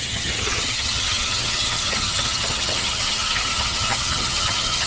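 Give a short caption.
Water from a garden hose splashing steadily into a muddy puddle: a continuous hiss.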